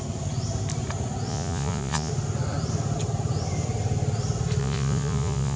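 A steady low motor rumble, like an engine running close by, with a few sharp ticks and a faint high chirp repeating about once a second.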